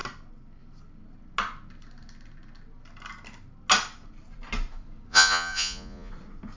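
Rigid plastic card holders and cards being handled and set down on a glass counter: a handful of sharp, separate plastic clacks, the loudest about five seconds in.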